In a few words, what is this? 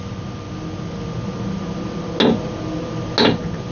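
center punch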